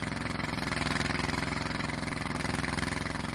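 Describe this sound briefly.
Horizontal auger boring machine's engine running steadily as it bores a pipeline casing pipe through the ground.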